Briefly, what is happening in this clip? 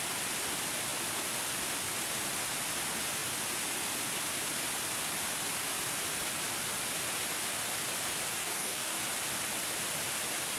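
Water pouring over a weir and churning into foam below: a steady, unbroken rush.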